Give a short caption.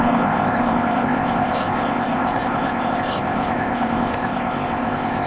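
A steady mechanical hum made of several held tones, unchanging in level and pitch.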